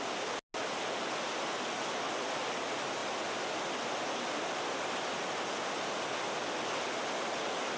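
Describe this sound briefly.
Heavy tropical downpour: a loud, steady hiss of torrential rain.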